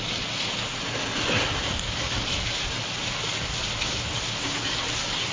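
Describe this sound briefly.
Pressure washer spraying water against a surface.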